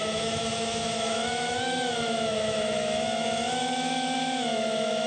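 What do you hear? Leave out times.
FPV drone's electric motors and propellers whining steadily, the pitch rising and falling several times as the throttle changes.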